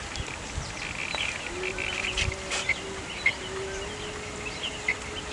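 Scattered short, high calls from a flock of wild ducks on open water, over a faint steady low hum.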